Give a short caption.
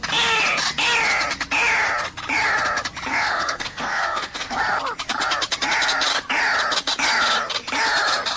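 White-breasted waterhens calling. It opens with a few short pulsed notes.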